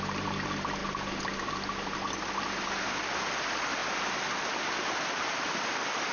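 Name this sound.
stream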